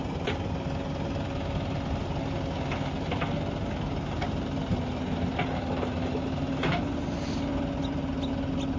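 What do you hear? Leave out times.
Diesel engines of a JCB 3DX backhoe loader and a tractor running steadily while the backhoe loads soil into the tractor's trolley, with a handful of sharp knocks along the way.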